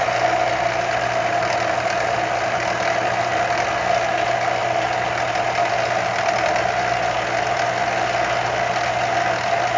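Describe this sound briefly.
Milling machine running with a steady whine as its drill bit feeds slowly down into a steel rifle receiver, cutting a blind screw hole for a scope base.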